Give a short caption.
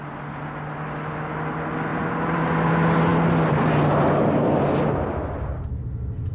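A King Long coach bus approaching and passing close.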